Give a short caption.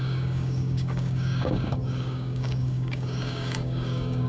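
Wooden boards knocking as they are handled, a few sharp clunks over a steady low hum.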